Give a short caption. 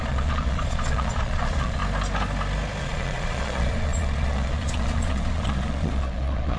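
Diesel engine of a tracked hydraulic excavator running steadily while it digs, with short metallic knocks and clanks over the engine.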